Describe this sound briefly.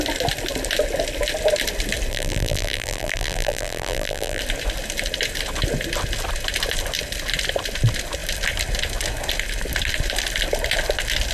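Underwater ambience picked up by a submerged camera: a constant crackle of fine clicks over a low rush of water.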